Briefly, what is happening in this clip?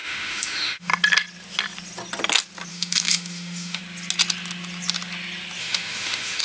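A takedown bow being assembled: a ski limb fitted and bolted onto a wooden riser, giving a series of sharp clicks, knocks and small metallic clinks.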